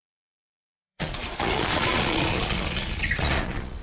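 A steady rushing, hiss-like noise, about three seconds long, that starts suddenly a second in, swells near the end, and cuts off sharply.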